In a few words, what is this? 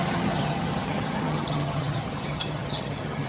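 road vehicle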